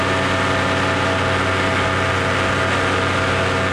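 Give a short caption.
Engine of a flying aircraft heard on board, running steadily at constant power: an even low hum with steady overtones that hardly change in pitch.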